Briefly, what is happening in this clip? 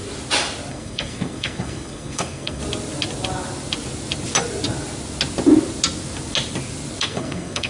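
Printer control-panel buttons clicking under a fingertip, the arrow keys and OK key pressed one at a time: about twenty sharp clicks in irregular runs, with a few duller taps among them.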